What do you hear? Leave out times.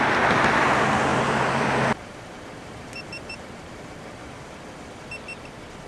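Low rumbling wind noise on a phone's microphone over shallow water.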